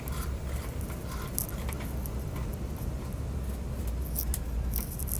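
Airliner cabin noise as the jet rolls on the ground after landing: a steady low rumble of engines and wheels, with faint scattered rattles of cabin fittings.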